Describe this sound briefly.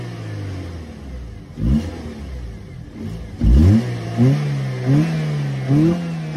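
Car engine idling and being blipped again and again, its pitch jumping up sharply and falling back to idle each time.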